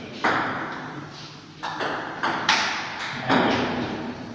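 Table tennis ball clicking against hard surfaces: about six sharp, irregularly spaced ticks, each followed by a short ring of room echo.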